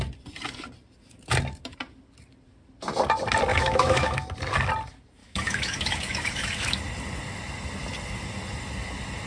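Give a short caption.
Paper towel rustling as it pats garlic scapes dry in a steel bowl. Short bursts of cut garlic scapes dropping into a glass container follow.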